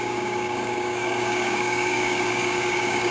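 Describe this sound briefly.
Vitamix blender motor running fast, grinding dry black sesame seeds into powder: a steady, loud whine.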